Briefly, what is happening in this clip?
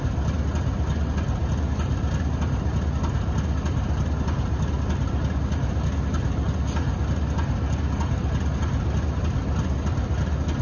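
GE ES44AC locomotive's GEVO V-12 diesel engine idling steadily, its sound deep and low.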